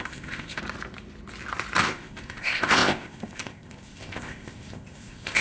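A kraft paper mailing envelope being torn open by hand: paper ripping and crinkling in several short bursts, the loudest about one and a half and two and a half seconds in and another near the end.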